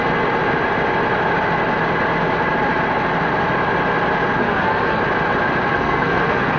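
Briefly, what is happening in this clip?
Mobile diesel-powered rice mill running steadily under load while paddy is hulled and milled, a loud continuous machine drone with a whining tone.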